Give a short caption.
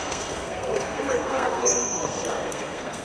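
Table tennis ball clicking against paddles and the table in rallies, sharp ticks coming at irregular intervals.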